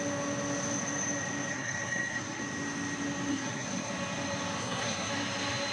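Twin turbofan engines of a United Boeing 767-300ER running as the jet rolls past: a steady rushing sound with several held whining tones on top.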